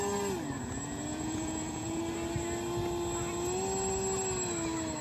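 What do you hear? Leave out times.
Electric motor of an RC model airliner whining as the throttle is opened and closed while it taxis on the ground.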